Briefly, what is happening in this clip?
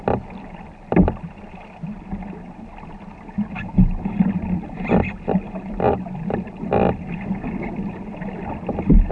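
War canoe being paddled hard by its crew: paddle blades dipping and splashing stroke after stroke, with water washing along the hull.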